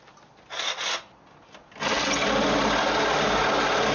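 Ryobi cordless reciprocating saw, after a short burst about a second in, starting up at about two seconds and running steadily: a motor buzz whose sound the user takes as a sign that the battery is almost flat.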